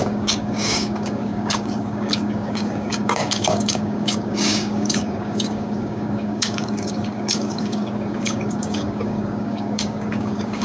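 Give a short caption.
A person eating close to the microphone, taking rice, fried egg and soft fried eggplant by hand. There is wet chewing and lip smacking, with many small sharp clicks scattered throughout, over a steady low hum.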